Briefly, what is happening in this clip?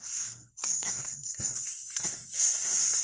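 Footsteps crunching on a forest hill trail while walking downhill, at an uneven pace, with a loud rustling hiss over them.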